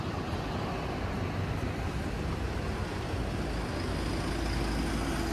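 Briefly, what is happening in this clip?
MAN double-decker diesel buses running and moving off through a bus interchange, a steady low engine rumble that swells and fades as they pass.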